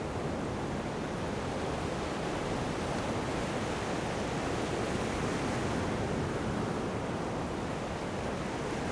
Casitas, Veracruz - Waves in the sea in the Gulf of Mexico
At 5m into the sea, close recording of the waves (at 1,5m from the water aprox).
Recorded on the beach of Casitas in the state of Veracruz, in front of the hotel Coco Loco.
Sound recording done during a residency at Casa Proal (San Rafael, Veracruz).
Recorded by an ORTF Setup Schoeps CCM4x2 in a Cinela Windscreen
Recorder Sound Devices 833
Sound Ref: MX-200203
GPS: 20.267035, -96.808354